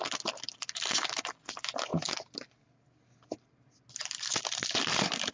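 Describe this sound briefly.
Trading card packaging being torn open and crinkled by hand.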